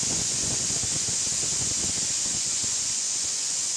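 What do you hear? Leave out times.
Aluminium stovetop pressure cooker whistling.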